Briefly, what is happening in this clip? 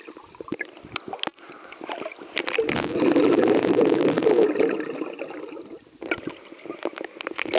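Sea water rushing and bubbling around a camera as it goes under water, heard muffled through the submerged housing.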